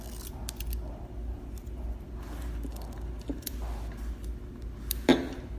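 Light clicks and rustles of thread being handled and led through the thread guides of a Juki MO-6700DA serger during threading. One sharper click comes about four and a half seconds in.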